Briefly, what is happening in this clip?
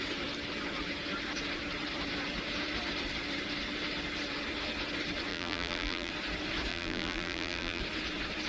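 An airliner's jet engines at taxi power, heard from inside the cabin: a steady rumble and hiss with a faint tone that slowly rises in pitch.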